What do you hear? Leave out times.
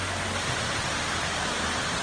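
Waterfall.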